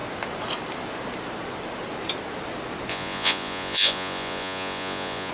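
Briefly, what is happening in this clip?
Scattered small, sharp clicks and taps in a quiet room.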